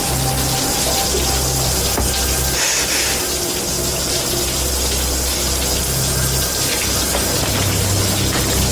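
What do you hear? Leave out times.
Water running steadily from a tap or shower as a continuous hiss.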